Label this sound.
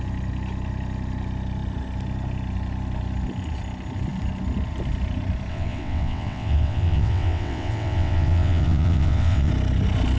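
excavator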